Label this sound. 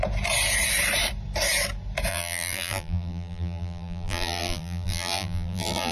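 freezer frost scraping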